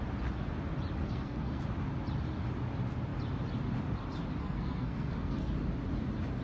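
Steady low city traffic rumble, with small birds chirping over it in many short, falling notes.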